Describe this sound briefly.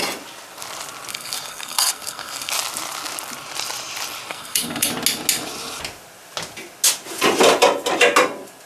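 Kitchen utensils and dishware clinking and knocking: a long series of separate metallic clinks, several with a short ring.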